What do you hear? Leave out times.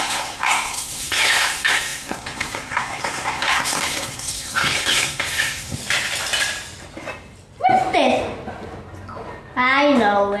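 Small plastic toy blocks clattering and rattling against each other as a hand rummages through them and lifts them out of a plastic bag, in dense runs with short pauses.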